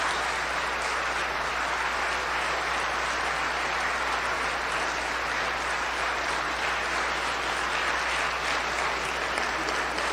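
Audience applauding steadily, a dense continuous clapping that eases off slightly toward the end.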